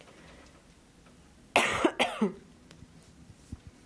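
A person coughing: a quick run of three or four coughs about two seconds in, over steady room hiss.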